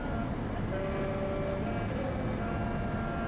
Daejeon, South Korea - Endless tune heard from the 14th floor
Man in a public park playing endlessly the same tune with his sax. Recorded from the 14th floor of Interciti Hotel, Daejeon, South Korea
Recorded with Zoom H2N.